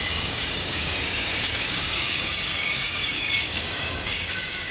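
Enclosed autorack freight cars rolling past with their steel wheels squealing: several shrill high tones break in suddenly and waver in pitch, over the low rumble of the cars on the rails.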